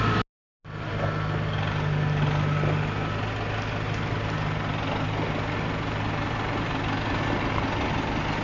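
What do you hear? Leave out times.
Diesel farm machinery engines running steadily.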